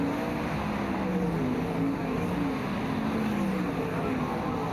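A field of dirt-track sprintcars racing past, their V8 engines loud and rising and falling in pitch as they go through the turn.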